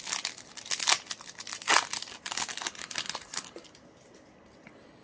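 Foil wrapper of a trading-card booster pack crinkling in the hands as it is opened and the cards are pulled out. It comes in irregular crackles, loudest about halfway, and stops about four seconds in.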